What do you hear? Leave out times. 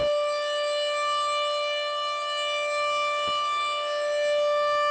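HOR Super Sirex dual-horn rotating storm siren sounding a steady Alert tone, getting louder and softer as the horns turn.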